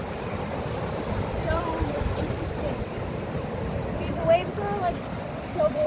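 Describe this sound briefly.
Steady wash of ocean surf with wind noise on the microphone.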